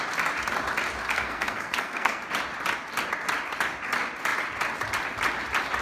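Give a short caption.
Audience applauding: a roomful of people clapping, starting suddenly and going on steadily and loudly.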